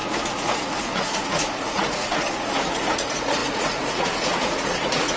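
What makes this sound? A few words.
toy mechanism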